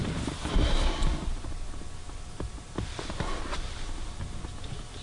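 Scattered light clicks and taps with soft rustling from hands working at the shifter opening in the transmission tunnel, wiping excess RTV sealant off the flange.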